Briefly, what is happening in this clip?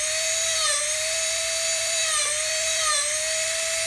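Master Carver flex-shaft rotary carver spinning a small rounded burr at high speed.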